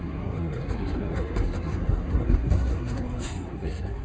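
Small paintbrush stroking and dabbing white paint onto a textured canvas: a soft scratchy rustle of the bristles, strongest about three and a half seconds in, over a low steady rumble.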